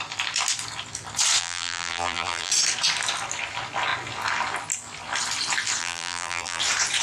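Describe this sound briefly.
Murukku dough deep-frying in hot oil in a stainless steel kadai.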